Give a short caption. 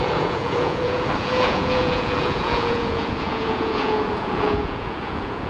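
Boeing 777-300ER's twin GE90 turbofans on final approach, passing low by.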